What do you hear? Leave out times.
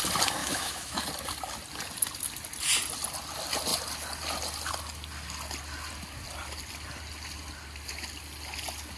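Creek water running.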